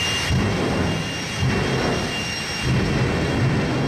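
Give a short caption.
Rocket-driven bus's engine running in place with a high whine that rises slowly in pitch.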